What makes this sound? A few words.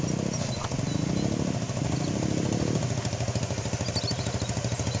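engine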